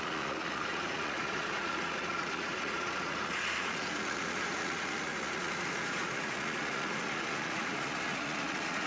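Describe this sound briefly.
Mahindra 8560 tractor's diesel engine idling steadily while the loader hydraulics are held against the pressure relief valve at about 2,300 PSI. The steady hum shifts in tone a couple of times as the load on the pump changes.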